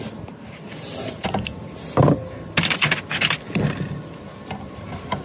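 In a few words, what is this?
hand tools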